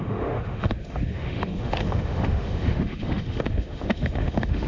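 Wind buffeting the microphone, a loud continuous rumble, with frequent irregular knocks and rattles as the rider moves over a rough dirt trail.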